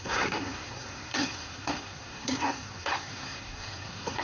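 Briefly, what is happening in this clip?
Metal spatula stirring soya chaap in thick malai gravy in a frying pan: about seven sharp scrapes and knocks against the pan at uneven intervals, over a faint steady sizzle.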